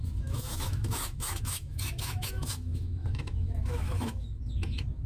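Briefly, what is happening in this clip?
Utility knife blade scraping and cutting along a thin trophy plate in irregular strokes, with clicks from the plate and tools being handled, over a steady low rumble.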